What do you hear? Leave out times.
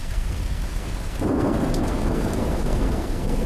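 Heavy rain falling steadily on paving with thunder rumbling underneath.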